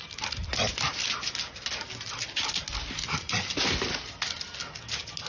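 A Labrador retriever making a series of short vocal noises as it plays with water from a garden hose. The loudest come about half a second in and again around three and a half seconds in.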